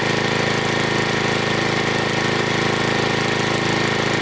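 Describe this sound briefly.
Engine-driven generator running steadily under load from a large electric fan.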